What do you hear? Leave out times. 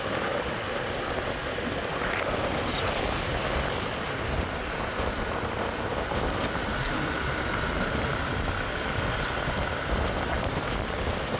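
Steady street traffic noise with motor vehicles passing, mixed with wind buffeting the microphone.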